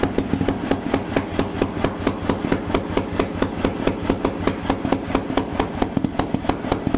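1949 Fairmont railway engine, a single-cylinder two-stroke with a large flywheel, running steadily: a sharp exhaust bang on each firing, about five or six a second, some louder than others.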